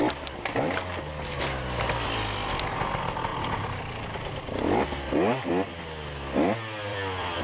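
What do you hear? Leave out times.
Dirt bike engine revving up and down again and again as the rider works the throttle on a trail.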